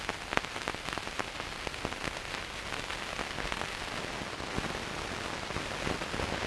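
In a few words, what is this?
crackle noise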